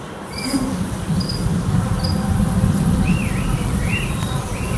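Nature soundscape played over a venue's sound system: crickets chirping and short bird calls over a low rumble that swells about half a second in.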